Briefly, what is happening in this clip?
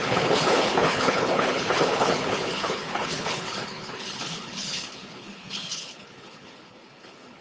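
A freight train of tank wagons hauled by an ÖBB locomotive passes close by, its wheels clattering over the rail joints.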